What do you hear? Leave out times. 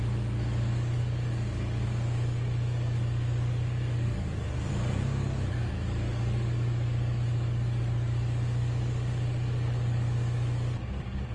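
Bolens Midget 10 garden tractor's engine running after being started for the first run on a newly fitted loader valve.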